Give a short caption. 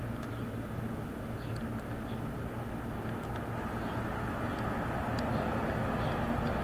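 Steady low hum and rumble of background machinery, with a few faint light metal ticks from a hook pick and tension wrench working the pins of a Master Lock Lockout padlock.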